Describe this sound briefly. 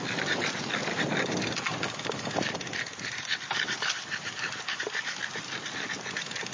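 Bicycle tyres rolling on a gritty path, with scattered sharp clicks and ticks. A Boston terrier running close behind, panting.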